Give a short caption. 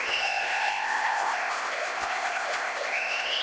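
Concert-hall audience applauding steadily, with scattered voices calling out over the clapping.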